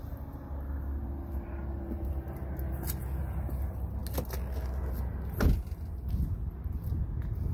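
A Ford F-150 pickup's door being shut: one loud thud about five and a half seconds in, over a steady low rumble.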